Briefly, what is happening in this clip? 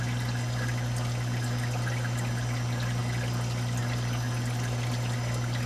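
Steady trickling, pouring water circulating through a saltwater aquarium's refugium and sump, over a steady low hum.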